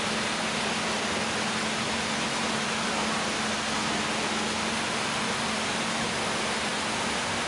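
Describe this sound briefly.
Ride-boat ambience: an even, unbroken rushing noise like flowing water, over a constant low hum from the boat.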